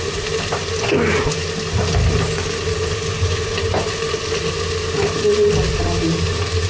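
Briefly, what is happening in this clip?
Steady low sizzle and hiss of cooking on the stove as a khoa-stuffed roti cooks on a hot tawa.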